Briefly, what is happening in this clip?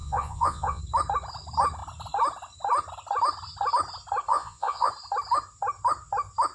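White-breasted waterhen calling.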